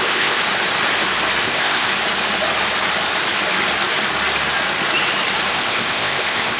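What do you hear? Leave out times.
Small spring-fed waterfall spilling from a cave mouth over rocks into a pool: a steady rush of falling water.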